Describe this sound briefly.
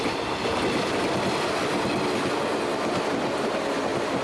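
Electric multiple-unit train approaching, passing at speed and fading into the distance, its wheels clacking over rail joints.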